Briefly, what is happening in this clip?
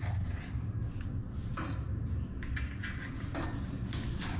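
Brass drain fitting and corrugated copper pipe being handled, with scattered metallic clinks and knocks against the tile floor while Teflon (PTFE) tape is unwound and wrapped onto the fitting's threads, over a low background hum.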